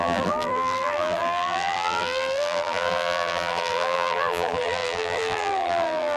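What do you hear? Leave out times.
Open-wheel racing car's engine at high revs.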